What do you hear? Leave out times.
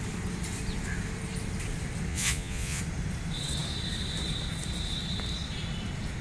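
Outdoor ambience.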